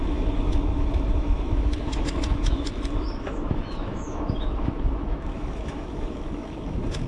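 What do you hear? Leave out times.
Bicycle rolling along a bumpy forest trail.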